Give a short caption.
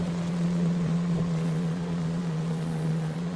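Tohatsu outboard motor running steadily at a cruising pace, pushing a small aluminium punt upriver, with water rushing along the hull.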